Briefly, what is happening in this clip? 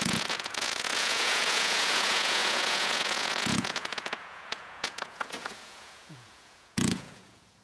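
Gaoo Christopher 35-shot fireworks battery firing: thumps of shots leaving the tubes, long stretches of dense crackling from the bursting effects, and a few sharp bangs.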